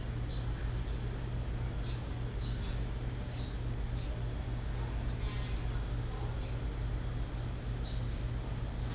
貢寮老街, New Taipei City - Small town